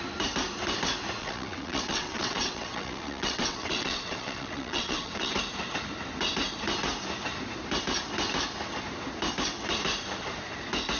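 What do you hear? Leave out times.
JR East E233-0 series electric commuter train running past at steady speed.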